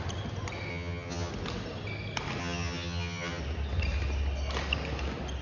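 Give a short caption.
Badminton play on several gym courts: repeated sharp racket hits on shuttlecocks and short high squeaks of court shoes on the wooden floor, over background chatter and a low hum.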